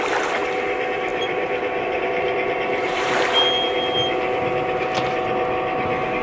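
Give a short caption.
1:29-scale model diesel freight train running past, with a steady mechanical drone from the locomotives and wheels on the track. A few sharp clicks and short high tones come through.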